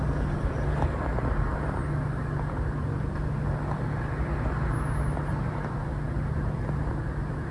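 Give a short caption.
Steady low rumbling background noise with no distinct events.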